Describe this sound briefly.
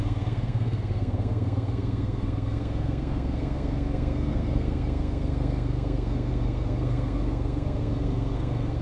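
Motorcycle engine running at low, steady revs while the bike rides slowly over a rough dirt and rock track, heard from the rider's helmet.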